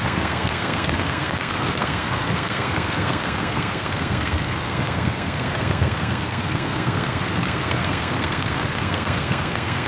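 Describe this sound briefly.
Steady hiss of falling rain mixed with the sharp, scattered crackles and pops of a log fire burning in a fireplace.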